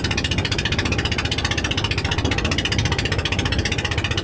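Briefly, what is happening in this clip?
Bangka outrigger boat's engine running steadily under way, loud and unchanging, with a fast even beat.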